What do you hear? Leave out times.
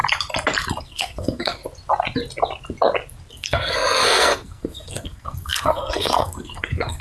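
Close-up chewing of a mouthful of rice and curry: wet lip smacks and clicks.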